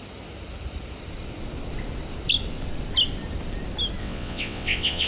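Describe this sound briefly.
Several birds calling outdoors: bursts of quick chirps.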